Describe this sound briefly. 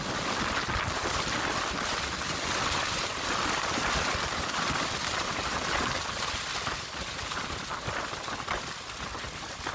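Steady rushing of wind and water on an open tour-boat deck, with gusts buffeting the phone's microphone.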